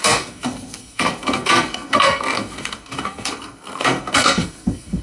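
Hard plastic clattering and knocking as the green plastic CPU fan shroud of a Dell OptiPlex GX280 is worked loose and lifted out of the case, with a series of sharp clicks and knocks amid handling rustle.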